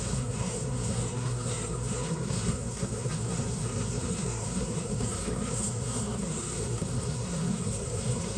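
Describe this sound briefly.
Gravity-feed airbrush spraying paint.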